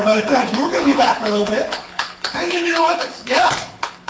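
Hand clapping with a voice calling out over it, the voice sliding in pitch and rising sharply near the end.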